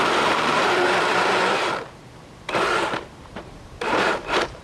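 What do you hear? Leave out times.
Electric pole saw running in long spells as it cuts poison ivy vines at the base of a tree trunk.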